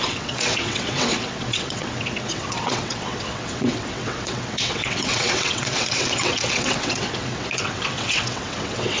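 Close-miked eating sounds of pizza: chewing, smacking and crunching, with sharp crackly clicks, busiest a little past the middle.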